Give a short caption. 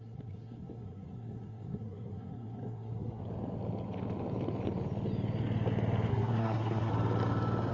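A passing engine.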